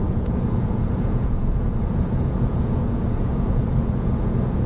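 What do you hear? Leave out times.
Seat Leon being driven at a steady pace: a constant low rumble of engine and tyre noise with no clear change in speed or engine pitch.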